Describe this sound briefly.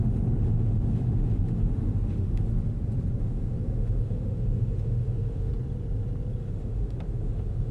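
Steady low rumble of a car driving slowly on a wet road, heard from inside the cabin, with a few light clicks.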